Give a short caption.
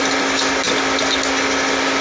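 A few faint clicks of steel rollers being set by hand into the cage of a Polaris front differential's roller clutch, over a steady low hum.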